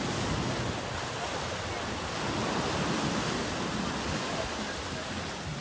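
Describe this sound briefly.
Breaking surf washing through the shallows, a steady rushing wash of waves, with wind buffeting the microphone.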